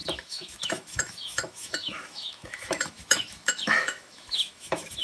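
Metal hand tools and small engine parts clinking and tapping during bench assembly of a two-stroke trimmer engine, as a series of irregular light clicks.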